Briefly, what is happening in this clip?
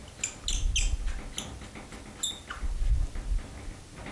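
Metal towel-bar fitting being tightened by hand onto a glass shower door: a run of small clicks and brief squeaks, with a couple of dull bumps.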